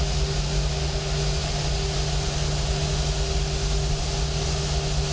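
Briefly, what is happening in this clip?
Airbus A340's four turbofan engines running at low taxi thrust as the airliner rolls past: a loud, steady hiss with two steady low humming tones that hold unchanged throughout.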